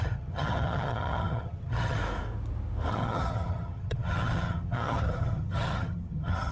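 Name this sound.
breathing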